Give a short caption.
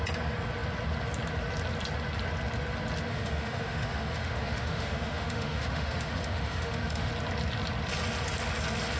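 Spaghetti and sliced garlic frying in olive oil in a nonstick pan, a steady sizzle with a constant hum underneath.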